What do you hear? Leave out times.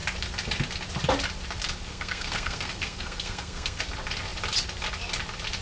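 Crawfish tails squeezed out of a plastic bag and dropping into a skillet of sautéed vegetables. Soft, scattered patter and crinkly clicks, with a faint sizzle from the pan.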